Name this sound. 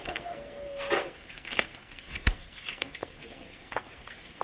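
leaves rustling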